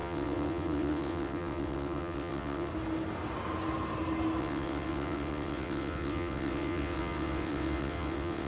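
A steady mechanical hum with one constant droning tone over a dense rushing background.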